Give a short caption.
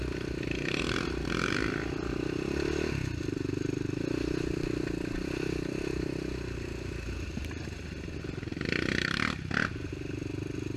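ATV engine running under way on a muddy trail, its pitch rising and falling with the throttle. A few brief hissing or scraping bursts come over it now and then.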